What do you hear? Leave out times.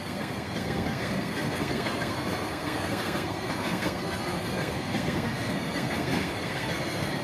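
Freight train of open-top goods wagons passing close by on the rails, a steady loud rush of wheel and wagon noise.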